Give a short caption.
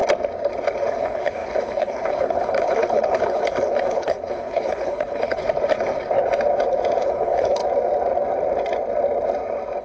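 A mountain bike ridden slowly over stony ground, heard through a camera mounted on the bike: tyres crunching over gravel and stones with a constant rattle of many small knocks as the front end takes the bumps.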